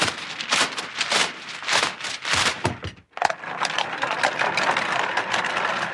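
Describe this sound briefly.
Sheets of paper flaring up in flames, with a dense run of sharp crackles and paper rustling.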